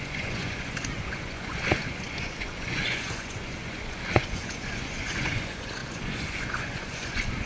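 Double-bladed kayak paddle dipping into the sea on alternate sides about once a second, each stroke a splash with spray off the blade, over a low wind rumble on the microphone. Two sharp clicks stand out, the louder about four seconds in.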